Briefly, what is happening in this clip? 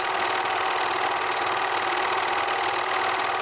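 8mm film projector running: a steady, fast mechanical clatter of the film-advance mechanism with a constant whir.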